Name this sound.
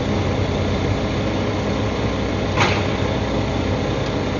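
crane engine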